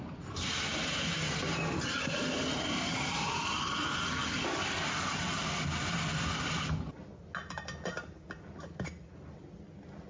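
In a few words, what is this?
running water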